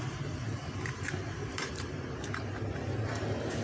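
A few faint, sharp clicks and taps as an Oppo A3S phone's mid-frame and a thin metal scraping tool are handled, over a low steady hum.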